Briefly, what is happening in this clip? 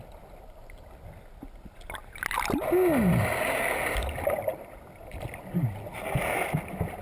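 Underwater sound.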